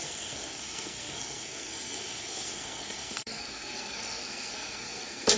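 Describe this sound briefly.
Petromax pressurized kerosene lantern burning with a steady hiss.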